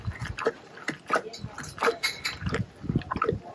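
Liliger gnawing and chewing a hand-held chunk of raw meat on the bone: irregular crunches and wet bites from the big cat's teeth and jaws.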